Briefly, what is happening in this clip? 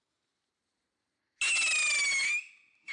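Funke three-stage Triller (howling) firework rocket: a faint hiss as it is lit.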